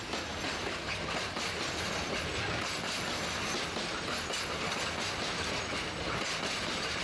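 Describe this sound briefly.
Container freight train's flat wagons rolling past close by, their wheels clacking over the rail joints in a steady, continuous run of clicks over the rumble of the train.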